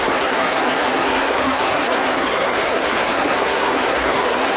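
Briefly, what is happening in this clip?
Shallow river running over stones.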